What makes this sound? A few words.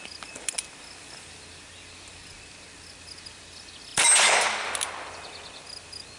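revolver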